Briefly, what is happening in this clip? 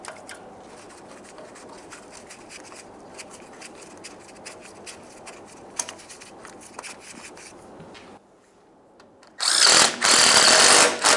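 A handheld power tool running in three short bursts.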